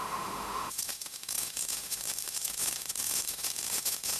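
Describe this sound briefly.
Cardboard shipping box being cut open with scissors.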